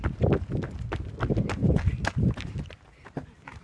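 Quick footsteps on a concrete sidewalk, with handling bumps from the phone being carried; the steps thin out near the end.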